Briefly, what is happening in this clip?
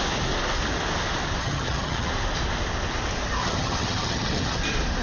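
Rail-mounted bobsled coaster cart rolling along its steel track, a steady rolling noise.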